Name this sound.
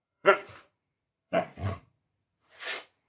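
dog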